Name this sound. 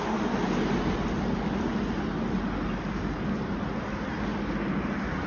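vehicle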